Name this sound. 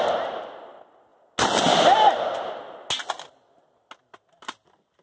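gunshot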